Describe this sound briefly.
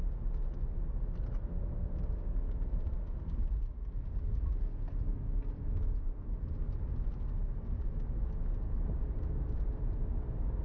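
Steady road and tyre rumble inside the cabin of a 2012 BMW 535i (F10) under way, with the turbocharged straight-six engine faintly audible.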